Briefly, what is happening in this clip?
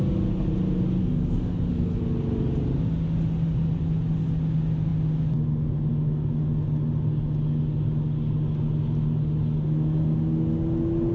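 Mercedes-AMG CLA 45's turbocharged four-cylinder heard from inside the cabin, cruising at about 245 km/h under heavy wind and road noise.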